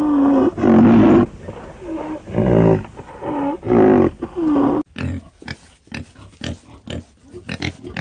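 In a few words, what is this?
pig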